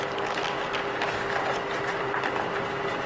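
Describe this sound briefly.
A sheet of white paper being folded and creased by hand into an origami claw: scattered short crinkles and crackles.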